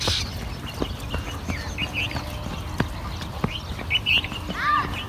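Feet and dog paws running on a dirt track, with an irregular patter of footfalls, while small birds chirp. About four and a half seconds in, a bird gives a short call that rises and falls.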